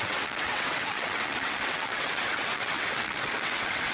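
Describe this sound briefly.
Heavy rainstorm at sea: rain falling steadily, a dense, even hiss.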